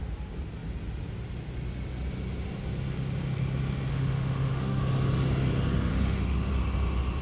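A motor vehicle's engine passing by: a steady low hum that grows louder over the first few seconds, peaks a little past the middle, and fades near the end.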